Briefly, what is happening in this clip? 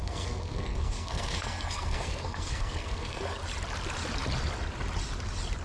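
Wind buffeting the microphone with a low, steady rumble, over sea water washing against shore rocks.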